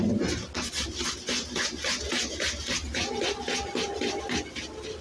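Hands rolling and pressing a ball of flour-dusted naan dough in an earthenware bowl: soft rubbing with quick light pats and ticks, several a second. A dull knock comes right at the start.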